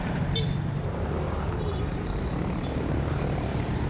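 Motor vehicle engine running steadily, a low even drone, with street traffic noise around it.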